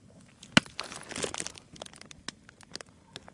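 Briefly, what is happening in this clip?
Wood campfire crackling with scattered sharp pops.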